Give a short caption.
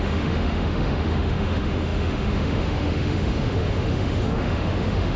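Kart engine running at racing speed, heard onboard with wind and road noise.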